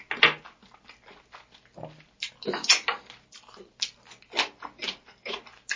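Close-miked chewing of a mouthful of food: irregular wet smacks, clicks and small crunches, several a second.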